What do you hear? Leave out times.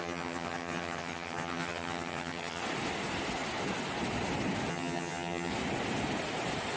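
Ocean surf washing onto a sandy beach, a steady rushing noise.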